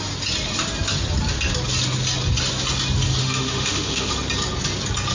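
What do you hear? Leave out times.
A utensil stirring and scraping in a small stainless steel cup.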